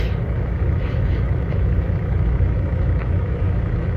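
Steady low background rumble, with a short breath at the very start and a few faint ticks.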